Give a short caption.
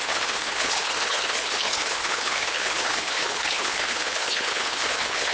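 Rain falling steadily: a dense, even patter with scattered sharper drops.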